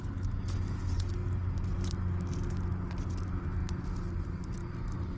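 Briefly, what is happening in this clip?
An engine running at a steady speed: an even low drone, with faint scattered clicks and rattles over it.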